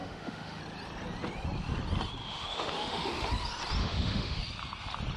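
Brushless electric motors of RC short-course racing trucks whining, their pitch rising and falling as the drivers work the throttle, over a low, gusty rumble.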